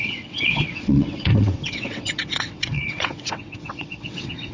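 Small songbird chirping faintly, breaking into a fast, even trill of about ten short notes a second about three seconds in. A few soft knocks and rustles of a picture book being handled.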